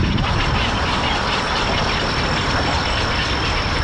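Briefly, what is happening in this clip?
A nesting colony of herons and egrets calling, a dense chorus of overlapping guttural croaks and squawks.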